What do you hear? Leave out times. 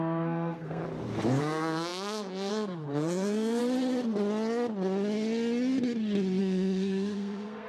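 Opel rally car engines driven hard on a stage, several cars one after another. The engine note climbs sharply, drops at each gear change or lift and climbs again.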